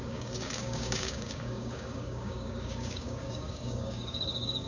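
Adult Jindo-mix dog giving a low, rumbling growl in short stretches, warning the puppy off the rat she has caught. A few faint chain clinks come about a second in.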